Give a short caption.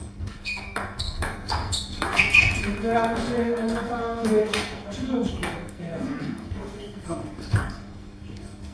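Table tennis ball being played in doubles rallies: irregular sharp clicks of the ball against paddles and table. Voices talk between points.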